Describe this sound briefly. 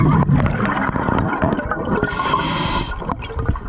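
Scuba diver's regulator breathing, heard underwater.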